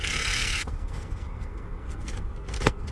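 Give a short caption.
Carbon alternator brush being rubbed down against an abrasive to narrow its sides to fit the brush holder.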